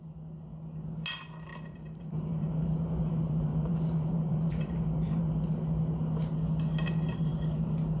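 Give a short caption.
Chopsticks clicking and tapping against a ceramic plate and bowl while eating, with a few brief ringing clinks.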